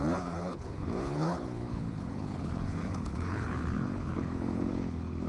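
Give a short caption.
A motocross bike's engine, heard from the rider's own helmet, revving hard through the race: its pitch rises and falls over and over as it accelerates and backs off over the jumps and turns.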